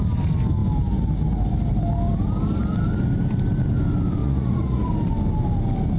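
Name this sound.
police siren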